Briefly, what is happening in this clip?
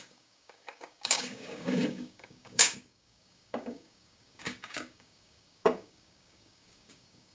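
Scattered clicks and knocks of plastic and metal parts being handled as a Husqvarna 440 chainsaw's top cover is taken off and its spark plug removed.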